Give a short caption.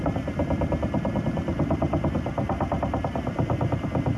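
Ashford e-Spinner electric spinning wheel running steadily, its motor and spinning flyer making a fast, even ticking rattle with a faint steady whine over it.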